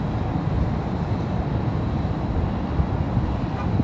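Steady low rumble of jet aircraft engines at an airport, mixed with wind on the microphone, with a faint high whine held throughout.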